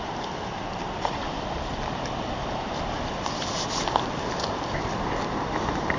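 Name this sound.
footsteps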